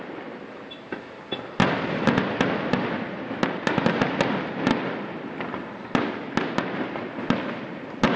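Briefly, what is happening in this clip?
Aerial fireworks display.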